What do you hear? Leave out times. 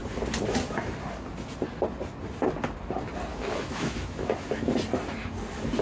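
Two grapplers' bodies moving against floor mats: irregular soft thumps, knocks and scuffing of skin and clothing on the mat.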